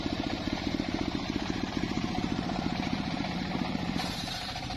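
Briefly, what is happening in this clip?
Petrol-engined saw running at full speed as it cuts through a teak log, its tone and loudness shifting abruptly several times.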